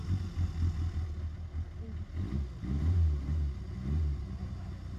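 Rally car's four-cylinder engine, a Fiat 127 Abarth, revving hard on the throttle; the engine note rises and falls repeatedly and is loudest about three seconds in.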